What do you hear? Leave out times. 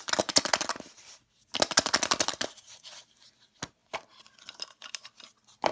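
Hands handling a small wooden toy train coach and a plastic surprise-egg shell.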